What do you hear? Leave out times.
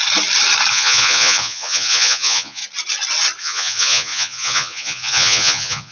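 Thin plastic bag crinkling and rustling as it is handled, with many small crackles.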